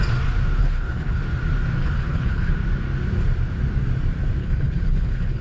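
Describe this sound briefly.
Steady low rumble of wind on the microphone and tyre noise from a moving bicycle in a tunnel.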